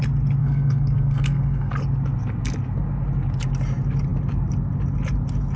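A person chewing a mouthful of boneless chicken wing, with scattered short wet clicks, over a steady low hum.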